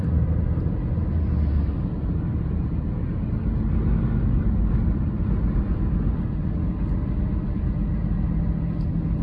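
Road noise inside a moving car: a steady low rumble of tyres and engine heard from the cabin.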